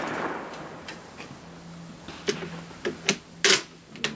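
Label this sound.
rifle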